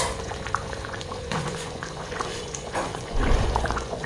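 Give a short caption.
Kitchen handling sounds as an earthenware curry pot is taken off a gas stove and set down on a stone counter.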